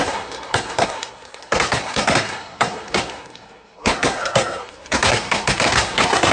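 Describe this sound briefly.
Firecrackers set off along a lit fuse rope, a Fallas traca, going off in long, rapid rattling runs of bangs with a couple of brief pauses.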